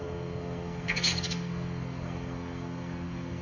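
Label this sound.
model train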